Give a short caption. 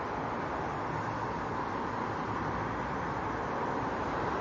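City street traffic ambience: a steady wash of passing cars with no single event standing out.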